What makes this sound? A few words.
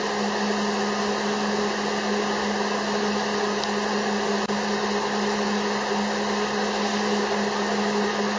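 machine hum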